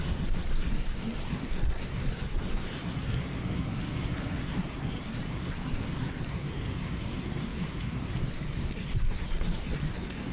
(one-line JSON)
{"title": "Bolton Hill, Baltimore, MD, USA - Cohen Plaza - Bush Bug", "date": "2016-09-12 13:25:00", "description": "Recording focused on bugs in a bush between the plaza and street. Audible sounds of people and cars passing, and nearby fountain.", "latitude": "39.31", "longitude": "-76.62", "altitude": "38", "timezone": "America/New_York"}